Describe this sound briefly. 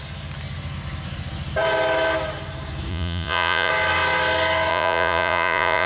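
Nathan K5LA five-chime air horn on an F59PH diesel locomotive sounding the grade-crossing signal: long, long, short, long. Under it the locomotive's diesel engine keeps up a steady low drone as the train departs.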